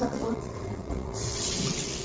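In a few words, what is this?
water tap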